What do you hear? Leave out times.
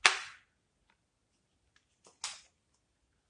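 Light plastic clicks, taps and rattles from handling a toy RC rock crawler's plastic chassis while its battery compartment cover is fitted back over the cells.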